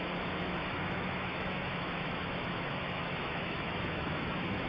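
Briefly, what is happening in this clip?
Blade 180 QX quadcopter's motors and propellers buzzing loud and steady with a low hum, heard on its own onboard camera.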